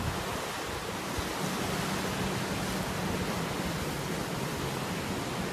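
Surf from a rough, choppy sea breaking and washing up a sandy beach in a steady wash, with wind blowing across the microphone.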